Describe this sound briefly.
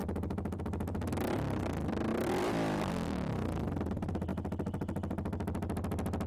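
Yamaha R15 V3's 155 cc single-cylinder engine running through an SC Project MotoGP slip-on exhaust on a full-system bend pipe, with a loud exhaust note.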